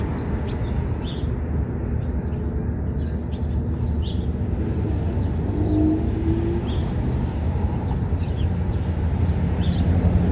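Steady low rumble of distant city traffic, with a small bird chirping repeatedly.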